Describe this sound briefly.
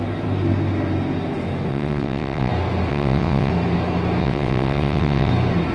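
Scania DC9 9.3-litre five-cylinder diesel of a Scania K280UB bus, heard from inside the passenger cabin as the bus drives.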